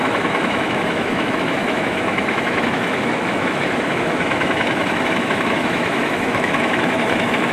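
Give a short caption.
KALPVRUX SLR 07 surface slitter-rewinder running at speed, winding 28-micron LD film: a steady, dense machine whir from the rollers and the moving film.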